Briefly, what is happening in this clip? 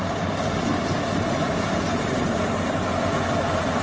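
FMWorld Star WS 8.0 tracked rice combine harvester running while it cuts and threshes rice.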